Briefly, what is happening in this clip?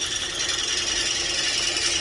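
Benchtop drill press running, its bit boring into square steel tubing.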